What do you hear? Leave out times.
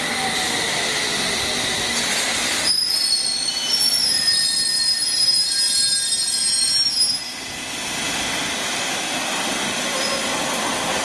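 Electric train braking into a station, its motor whine falling steadily in pitch, over a continuous rumble of wheels on rails.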